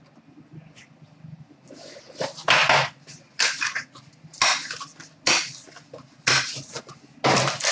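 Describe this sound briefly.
A trading-card hobby box and its pack wrapping handled and torn open by hand. There are many sharp cardboard and plastic snaps and crinkles.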